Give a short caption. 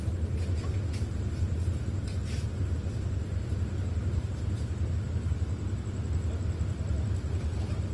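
Diesel-hauled express train standing at a station platform, its engines running with a steady low rumble, with a few faint clicks over it.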